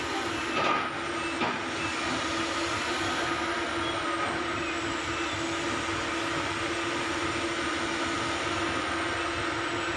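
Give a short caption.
Rotary piling rig working, its diesel engine and hydraulics running steadily with a high whine.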